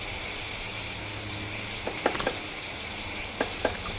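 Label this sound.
birds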